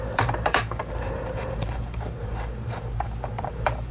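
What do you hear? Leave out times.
Scattered light clicks and taps of a small screwdriver and screws on a laptop's metal keyboard shield.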